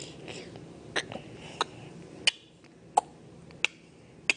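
A series of short, sharp clicks, evenly spaced about one every two-thirds of a second, with faint breathy noise near the start.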